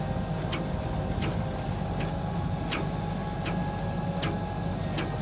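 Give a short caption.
Sailboat's inboard engine running steadily under motor.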